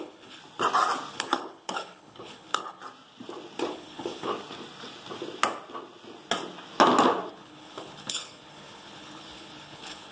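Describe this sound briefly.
Steel spatula scraping and clinking against a steel kadai while stirring cubed bottle gourd in masala.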